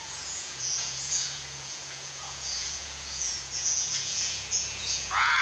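Birds chirping in short, high, scattered notes over a low steady hum, with one louder, harsher call about five and a half seconds in.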